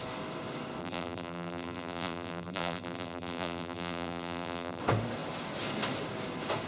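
A thin plastic shopping bag crinkling and rustling as a plastic cola bottle and packets of crisps are packed into it, with light knocks and one louder thump about three quarters of the way in, over a steady background hum.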